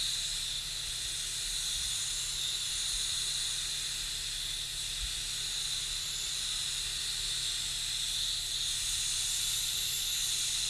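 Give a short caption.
Gravity-feed spray gun hissing steadily as compressed air atomises clear coat, swelling and easing a little from pass to pass, over a steady low hum.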